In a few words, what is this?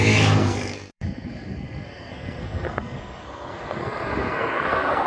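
traffic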